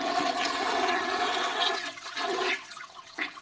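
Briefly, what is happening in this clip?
A toilet flushing.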